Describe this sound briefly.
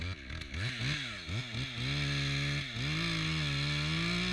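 Top-handle chainsaw cutting through Siberian elm limbs.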